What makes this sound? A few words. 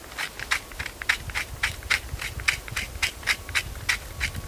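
ferro rod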